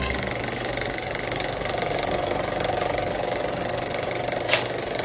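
Propeller aircraft engines droning with a rapid, steady mechanical chatter, starting abruptly. A single sharp crack sounds near the end.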